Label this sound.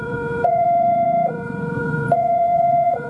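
siren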